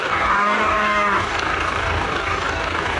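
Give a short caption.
Tractor engine idling steadily.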